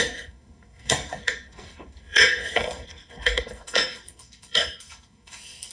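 Kitchen knife slicing through a tomato, the blade knocking against the plate beneath with each cut: about seven sharp clinks, the loudest about two and a half seconds in.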